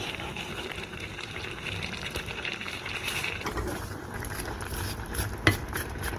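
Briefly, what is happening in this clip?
Marinated sliced beef and onions sizzling in a frying pan.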